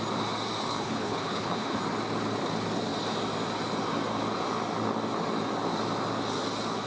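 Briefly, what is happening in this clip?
Twin-turbine Airbus EC145 helicopter running on the ground: a steady high turbine whine over an even rushing noise, without change in pitch.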